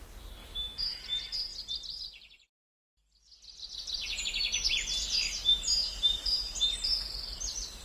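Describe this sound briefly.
Birdsong ambience: high chirps, whistles and rapid trills from small songbirds in phrases that keep recurring.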